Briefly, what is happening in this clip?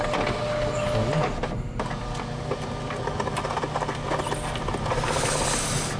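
Fax machine running, with mechanical clicking and whirring.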